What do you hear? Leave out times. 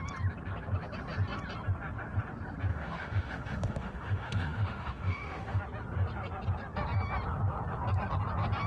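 A flock of greylag geese honking, many short calls overlapping and repeating, some loud and close.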